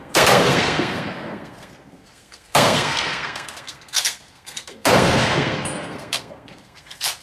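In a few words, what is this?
rifle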